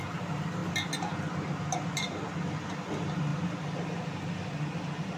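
Stainless-steel bowl clinking lightly, about four times in the first two and a half seconds, as fish pieces are mixed by hand with oil and spice paste. A steady low hum runs underneath.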